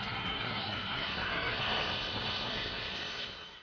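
Jet airliner passing overhead: a rushing engine noise with a high whine, swelling to its loudest about two seconds in, then fading and cutting off abruptly near the end.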